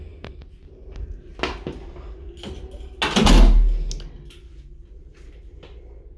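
Scattered clicks and knocks in a small tiled room, with one loud thump and low rumble about three seconds in.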